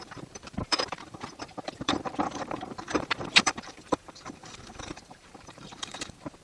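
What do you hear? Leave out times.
Irregular clatter of knocks and metallic clinks as the clamp stops of a steel hive-assembly jig are moved to new holes and a pine hive box is shifted about in it.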